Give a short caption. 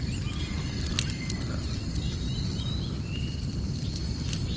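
Outdoor morning ambience: small birds chirping in short, repeated calls in the background, over a steady low rumble of wind or handling on the microphone, with a few brief clicks.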